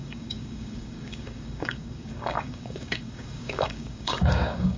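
Close-miked mouth sounds of a man drinking: swallows and wet mouth clicks after a swig of Malibu coconut rum, then a sip of juice from a carton. A heavy low thump about four seconds in, as the bottle is set down on the wooden table.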